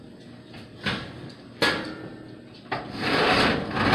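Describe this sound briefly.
Oven broiler being opened and a perforated metal pizza pan slid out: four sliding, scraping noises.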